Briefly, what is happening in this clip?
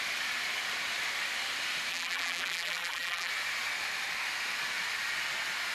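Trix Express model trains running on the layout's metal track: a steady whirring hiss that does not let up.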